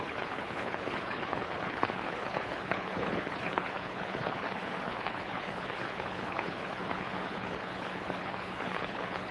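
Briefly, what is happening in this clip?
Hiss and crackle of an old optical film soundtrack.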